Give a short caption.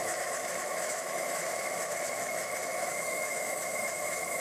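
Four-cylinder oscillating live steam engine running steadily on steam, giving a continuous whirring hiss of exhaust steam over the motion of its running gear.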